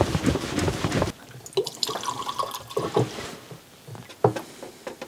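Kerosene flushing fluid sloshing inside a RockShox Boxxer fork's lower leg as it is shaken to wash out dirt and metal shavings. It is a loud, choppy sloshing that cuts off suddenly after about a second and a half. Then comes a quieter trickle as the dirty fluid is poured out into a glass, with a few light knocks.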